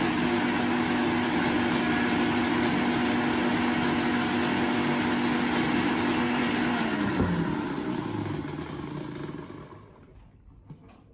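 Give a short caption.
Electric kitchen blender motor running steadily, blending fruit into juice.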